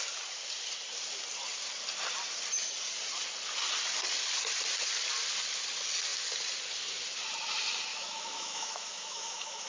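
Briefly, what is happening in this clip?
Leaves and branches rustling in several short bursts over a steady outdoor hiss.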